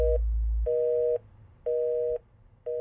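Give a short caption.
Telephone busy signal.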